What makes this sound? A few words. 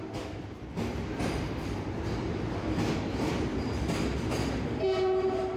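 freight train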